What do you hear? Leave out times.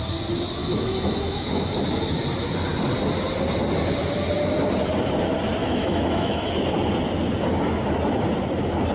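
Stockholm metro trains pulling out of a station. First a modern C30 train accelerates away with a rising motor whine over its wheel rumble.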